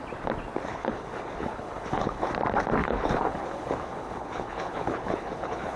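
Footsteps through grass and dry brush, with twigs and dry leaves crackling and snapping underfoot: two sharp snaps in the first second, then a louder spell of crackling around the middle.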